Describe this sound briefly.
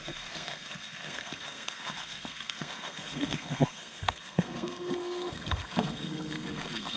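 Fishing tackle being worked on a boat.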